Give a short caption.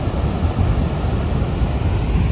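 Steady rushing of Athabasca Falls, a large waterfall pouring through a rock gorge.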